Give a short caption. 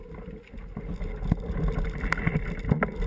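Mountain bike rolling over a rough gravel and dirt trail: a steady low rumble of tyres and wind.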